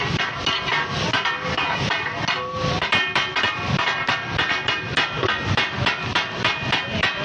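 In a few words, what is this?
spatula on griddle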